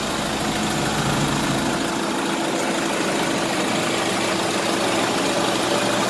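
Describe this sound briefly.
Iveco Daily van's four-cylinder turbodiesel idling steadily, heard close to the open engine bay.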